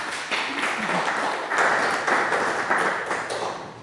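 Audience applauding, swelling about two seconds in and dying away near the end.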